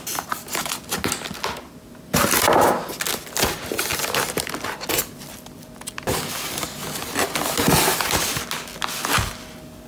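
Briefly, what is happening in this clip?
Packaging being unwrapped and handled: crinkling, rustling and tearing in several bursts.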